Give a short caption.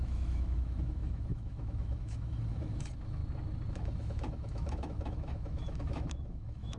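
Safari vehicle's engine idling with a steady low rumble, broken by scattered clicks and knocks.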